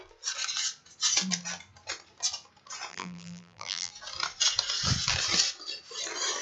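Cardboard packaging being handled: a white product box pushed and worked into an open cardboard carton, with scraping, rustling and small knocks of card against card.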